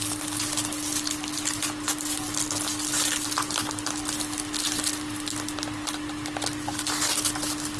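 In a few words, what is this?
plastic wrap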